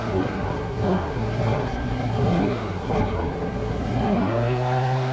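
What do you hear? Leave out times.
ECHO PB-8010 two-stroke backpack leaf blower running, its pitch swooping up and down again and again as the throttle is worked, with stretches held steady at high speed in between.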